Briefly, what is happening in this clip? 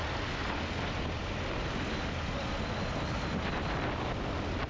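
Steady wind buffeting the microphone, with a heavy low rumble underneath.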